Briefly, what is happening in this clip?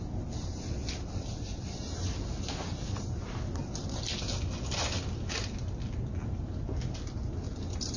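Light handling of a glass beaker and its plastic bag cover: scattered short clicks and a few brief rustles over a steady low hum.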